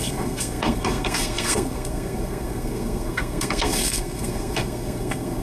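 Soft scattered clicks and taps of a utensil spreading sour cream over layered food in a disposable aluminium foil pan, a handful of short light knocks several seconds apart.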